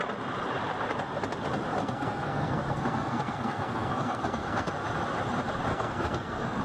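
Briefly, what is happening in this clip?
Narrow-gauge railway coach running along the track: a steady rumble and rattle of wheels on rails, heard from on board the moving train.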